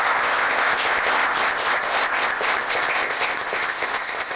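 Audience applauding: dense clapping from many hands that slowly dies down.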